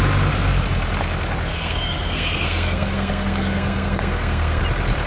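Steady low hum of an engine running at a distance, with a short bird chirp about two seconds in.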